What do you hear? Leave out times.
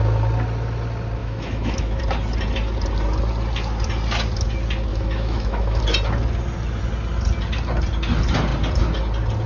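Diesel engines of a JCB 3DX backhoe loader and a Mahindra tractor running steadily, with scattered knocks and clatters as the loader's bucket works and drops soil into the tractor's trolley.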